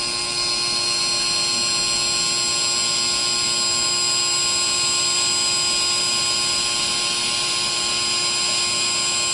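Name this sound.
hydraulic pump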